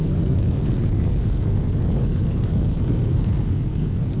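Loud steady low rumble inside a jet airliner's cabin as it rolls down the runway after touchdown: jet engine noise mixed with the rumble of the landing gear on the runway.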